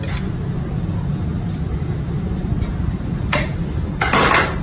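Knife blade drawn along a honing steel: a few short, sharp metallic strokes, the loudest two near the end, over a steady low rumble.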